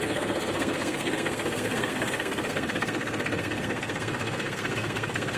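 Powertrac tractor's diesel engine running steadily with its fast, even clatter, pulling a soil leveller through the field in first gear high. It is under load at normal engine speed with no extra throttle.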